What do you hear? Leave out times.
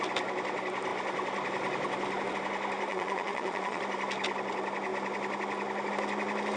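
Car interior noise while driving on a snow-covered road: a steady engine hum with a fast mechanical rattle and scattered small ticks over a broad road noise.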